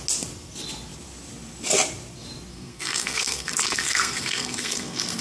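Water poured from a cup into a small saucepan of diced pineapple, splashing over the fruit pieces from a little past halfway. A light knock comes about one and a half seconds in, before the pour.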